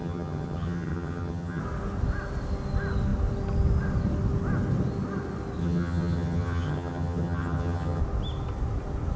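A crow cawing over and over, about two caws a second for several seconds, over the rumble of wind on the microphone and a faint steady hum.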